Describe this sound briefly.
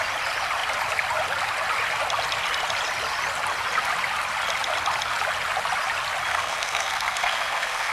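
Shallow stream running over stones, a steady rush of water.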